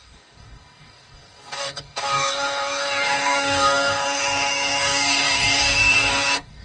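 DeWALT angle grinder with a cut-off disc cutting through a car's sheet-metal roof from underneath. It starts briefly about one and a half seconds in, then runs with a loud, steady high whine for about four and a half seconds and cuts off suddenly.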